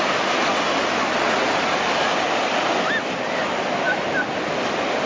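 Ocean surf on a sandy beach: a steady, unbroken rush of breaking waves.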